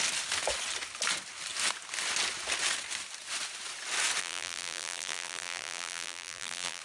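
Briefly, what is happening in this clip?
Dry leaf litter and dead bamboo crunching and crackling underfoot, with irregular sharp snaps of dry twigs and stems.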